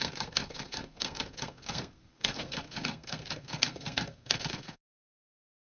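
Typewriter typing rapidly: a fast run of sharp key strikes, several a second, with a short pause about halfway through, stopping suddenly a little after four and a half seconds in.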